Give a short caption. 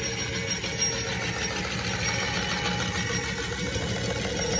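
Western Union 2-B printer running under its electric motor: a steady mechanical whir with a dense, fine clatter from the mechanism.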